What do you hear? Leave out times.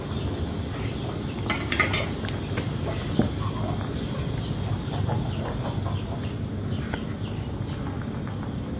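Metal ladle clinking and scraping against a stainless steel pot of boiling fish soup.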